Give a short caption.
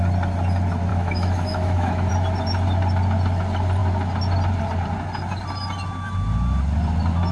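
Crawler bulldozer's diesel engine running with a steady low drone as it works the dirt.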